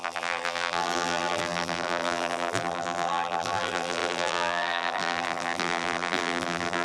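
Indoor five-a-side football in play: several voices shouting over one another, with scattered sharp knocks of the ball being kicked and bouncing on a hard floor.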